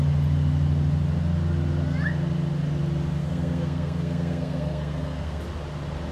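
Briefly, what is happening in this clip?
A motor vehicle engine idling.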